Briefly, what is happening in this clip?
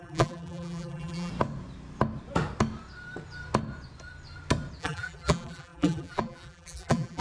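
Meat cleaver chopping goat meat on a wooden chopping block.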